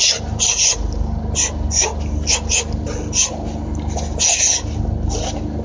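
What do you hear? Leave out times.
A person's short, sharp hissing breaths in quick irregular runs, exhaled with fast punching arm movements.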